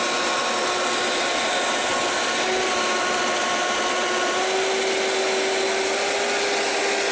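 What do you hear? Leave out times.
Four 70 mm eleven-blade electric ducted fans on a scratch-built RC Convair 880 airliner model running at high power with a loud, steady whine made of several tones.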